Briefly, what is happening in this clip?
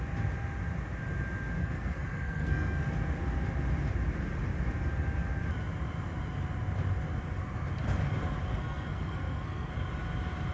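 Electric commuter train running along the line, heard from inside.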